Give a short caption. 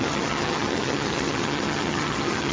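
Kubota DC-105X rice combine harvester running at work: its diesel engine and threshing machinery make a loud, steady drone over a constant low hum.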